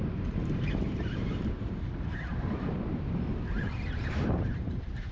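Wind buffeting the microphone: a steady low rumble, with a brief hiss about four and a half seconds in.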